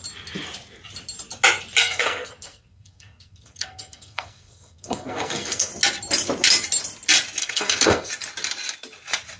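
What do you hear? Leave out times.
Bursts of handling noise from a chandelier's metal arm, socket and candle cup: rustling and scraping with small metal clicks and clinks as electrical wire is pulled through, with quiet gaps between.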